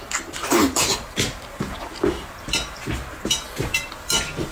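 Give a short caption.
A person slurping noodles in short, irregular sucks, with chopsticks clicking against a metal bowl.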